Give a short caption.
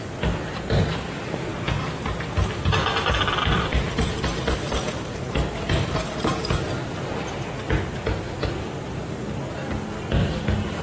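A hand patting and pressing soft yeast dough flat on a floured stone countertop: scattered soft pats.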